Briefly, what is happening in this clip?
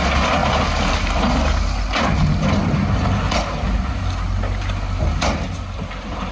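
Heavy diesel construction machinery running under load, with scattered sharp knocks and the clatter of stones being moved and dumped.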